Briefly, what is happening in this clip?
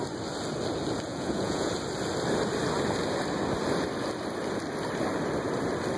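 Steady wash of ocean waves and surf, an even hiss that never stops.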